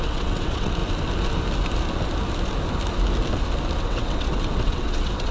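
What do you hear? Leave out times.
Steady car road noise heard from inside the cabin: engine and tyres running on a wet road.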